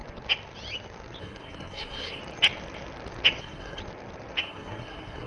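Northern cardinals giving sharp, very short chip calls about once a second, five in all, with a few softer twittering notes in between during the first half.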